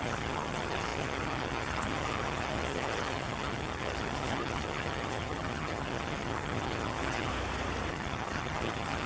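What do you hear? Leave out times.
Steady rushing noise of wind and sea water washing against breakwater rocks, with low rumbles of wind on the microphone now and then.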